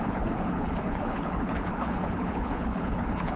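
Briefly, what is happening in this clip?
Computer keyboard keys clicking in a dozen or so scattered taps as text is typed, over a steady low hum of background noise.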